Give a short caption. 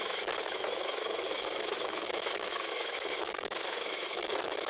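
Turbine helicopter hovering low: a steady, loud rush of rotor and engine noise with a constant high turbine whine.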